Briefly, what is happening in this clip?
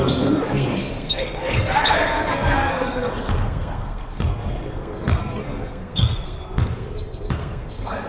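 Live basketball game in an echoing gym: a ball dribbled on a hardwood court, short high squeaks of shoes, and players and spectators calling out, with louder shouts a few times.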